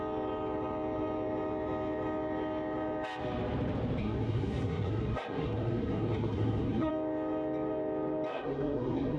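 EMD F7A diesel locomotive sounding its air horn, a chord of several steady notes: one long blast for about three and a half seconds, then a shorter blast about six and a half seconds in, over the steady rumble of the locomotive's engine and wheels as it passes close by.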